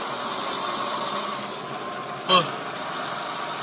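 Steady road and engine noise inside a moving car's cabin, with a short falling exclamation from a passenger about two and a half seconds in.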